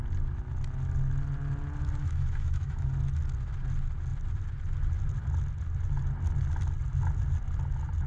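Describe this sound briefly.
Car engine revving up and down again and again as the car slides on lake ice, heard from outside the car body over a heavy low rumble.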